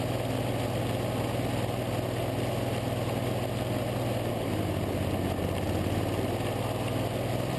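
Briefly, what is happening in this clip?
Boat engine running steadily at speed over rushing wind and water noise.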